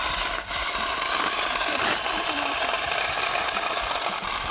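Yigong 258-21 1/20-scale RC dump truck running, its small electric drive motors and gearboxes giving a steady whir.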